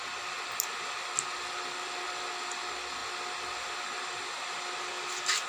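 Stranger PBT 1000-watt power amplifier switched on, giving a steady hiss with a faint hum. A few light clicks come through, the sharpest about five and a half seconds in.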